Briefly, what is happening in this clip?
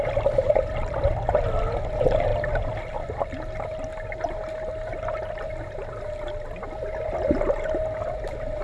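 Pool water heard from an underwater camera: muffled churning and bubbling from a swimmer's strokes and kicks, over a steady hum.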